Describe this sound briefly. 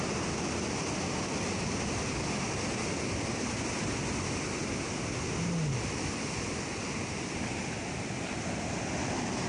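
Ocean surf breaking and washing up a pebbly shore: a steady rush that slowly swells and eases.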